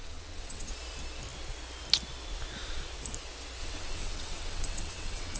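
Computer mouse clicking: one sharp click about two seconds in and a few fainter clicks, over a steady low hum.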